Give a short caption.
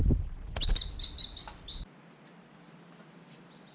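A bird chirping.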